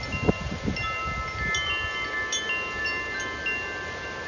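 Large tubular wind chime ringing in strong wind: several tubes are struck again and again, and their long tones overlap. Gusts buffet the microphone with low thumps in the first half second or so.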